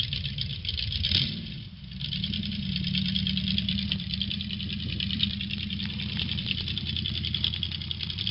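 Big-block V8 engine of a bar-stool hot rod idling steadily, briefly louder about one and a half seconds in.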